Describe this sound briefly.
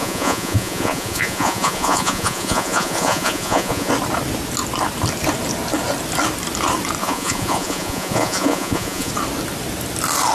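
Close-miked biting and chewing of raw red bell pepper: crisp crunches over a run of small wet chewing clicks.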